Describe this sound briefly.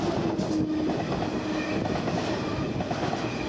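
Freight train passing close by.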